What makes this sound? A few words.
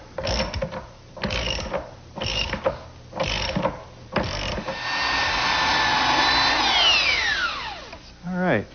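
belt sander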